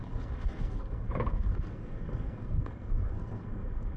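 Wind rumbling on the microphone over open water beside a sea kayak, with light water sounds and a short splash-like sound about one and a half seconds in.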